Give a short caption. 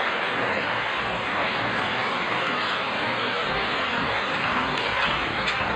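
Muddy floodwater rushing and churning in a torrent over rocks and debris, a loud steady rush of white water from a stream in flood.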